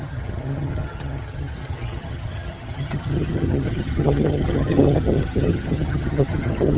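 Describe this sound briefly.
Wind buffeting the microphone.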